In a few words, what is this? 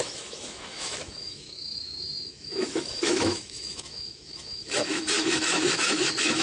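hand saw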